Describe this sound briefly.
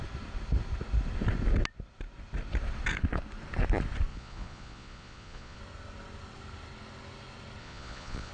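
Dive boat's motor running steadily under way, with rushing water and wind from the wake.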